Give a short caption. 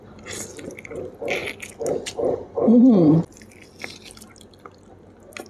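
Wet chewing and biting of steamed chicken drumstick meat.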